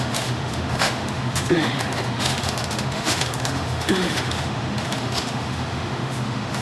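Fried chicken and a waffle being torn apart by hand, with soft chewing and mouth sounds. These come through as faint, irregular crackles and clicks over a low steady hum.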